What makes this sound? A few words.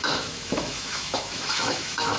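stir-frying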